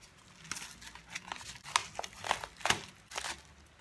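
A padded mailing envelope being opened by hand and its plastic-wrapped contents handled: irregular crinkling and crackling.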